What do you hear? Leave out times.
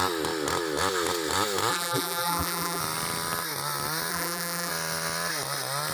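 New West petrol chainsaw cutting through a log at high revs.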